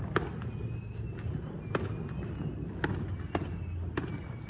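Fireworks going off: several sharp bangs at uneven intervals over a steady low background rumble.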